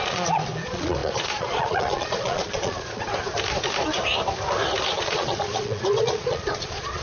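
A group of meerkats fighting: rapid clicking chatter mixed with short squeaky calls that slide up and down in pitch, over the scuffle of the tussle.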